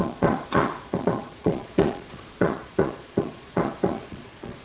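Spoon scraping and knocking against the stainless-steel inner pot of an Instant Pot while stirring and breaking up sausage browning on sauté. The strokes are soft and come about three times a second.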